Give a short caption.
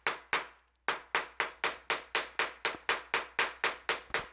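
Small hammer pounding a leaf through a paper towel onto paper laid on a cutting mat, beating the plant's pigment into the paper.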